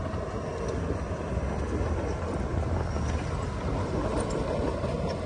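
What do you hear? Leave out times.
Heavy diesel earthmoving machinery running steadily.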